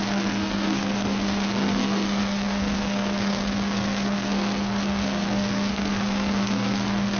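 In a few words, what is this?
hum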